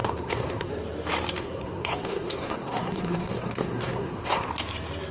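Irregular light clicks and taps of small spices and kitchen containers being handled off-camera while spices are gathered into a steel bowl.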